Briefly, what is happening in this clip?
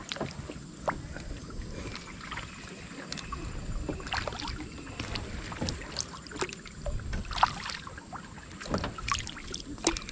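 Paddle strokes in calm water from a small paddled boat, with irregular small splashes and drips as the blade dips in and comes out.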